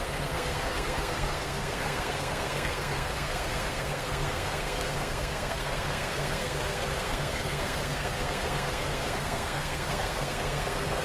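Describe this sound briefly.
Steady rain-ambience track, an even hiss of falling rain, with a steady low hum and faint high tones underneath, one of them pulsing on and off in an even rhythm.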